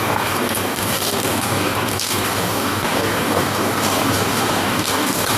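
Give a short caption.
Close-miked chewing and mouth sounds of a person eating a rice meal, with frequent small wet clicks and occasional crunches.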